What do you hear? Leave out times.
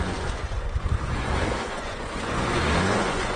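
Off-road 4x4 engine revving hard in repeated short rises.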